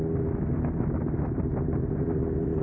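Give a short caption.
Suzuki Katana motorcycle engine running at a steady cruising pitch while riding, with wind rushing over the microphone.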